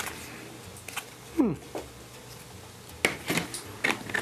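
A small plastic kit box being handled and opened on a tabletop: light clicks and clatter of the lid and the parts inside, with one short sliding squeak that falls in pitch about one and a half seconds in.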